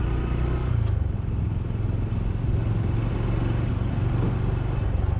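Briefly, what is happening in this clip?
Honda Super Cub C125's single-cylinder four-stroke engine and exhaust running under way, its pitch rising in long pulls with a couple of brief dips.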